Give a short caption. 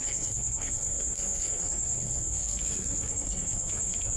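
A steady, high-pitched chirring of insects in the background, under soft, irregular clicks and smacks of eating: a hand mixing rice on a plate and chewing.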